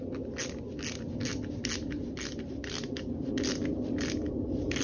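Ratcheting wrench clicking as a nut is tightened on a threaded rod, about two clicks a second, over a steady low hum.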